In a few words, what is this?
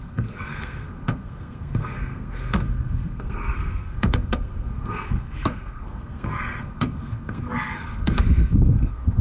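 dent puller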